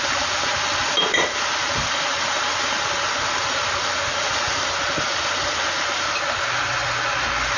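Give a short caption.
Chopped bok choy and collard greens sizzling in olive oil in a pan on low heat, a steady hiss.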